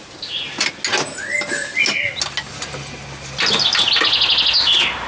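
Birds chirping, with a short rapid trill about three and a half seconds in. Under them are scattered sharp metallic clinks and knocks as a starter motor is wiggled into place in a BMW E36's engine bay.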